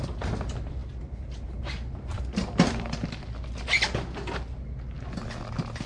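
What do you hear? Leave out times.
Footsteps over leaf-strewn ground with scattered knocks and scrapes as a hose is handled.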